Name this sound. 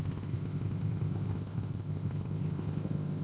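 motorcycle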